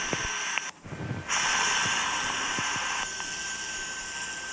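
Steady static hiss on a telephone-line audio feed, with a faint high steady tone through it. The hiss drops out briefly a little before a second in, then carries on.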